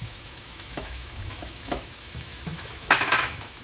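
Diced onions and tomatoes sizzling in oil in a nonstick frying pan. A spatula stirs them, scraping across the pan a few times, loudest about three seconds in, then the stirring stops and only the sizzle goes on. This is the sauté of the aromatics for a shrimp-paste sauce.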